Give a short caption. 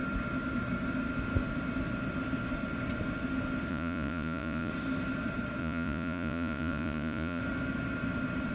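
Chinese diesel air heater running at its maximum heat setting together with an inline duct fan: a steady whirring rush with a constant high whine.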